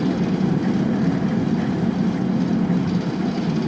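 Diesel shunting locomotive D4106's engine idling steadily, a low, even running note that does not rise or fall.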